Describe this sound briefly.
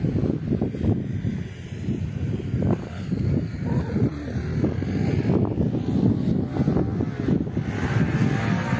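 Wind buffeting the microphone, a steady rough rumble with crackle.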